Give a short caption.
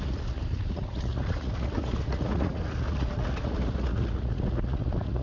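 Wind buffeting the microphone, with rumble from a mountain bike rolling over the trail.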